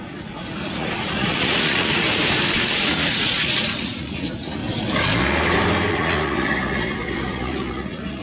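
A motor car running, a steady low engine hum with road noise, swelling louder for a moment about five seconds in.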